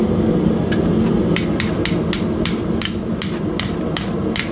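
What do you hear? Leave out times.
Hand hammer striking a red-hot steel ring to bend it around a homemade pipe-and-square-stock forming jig.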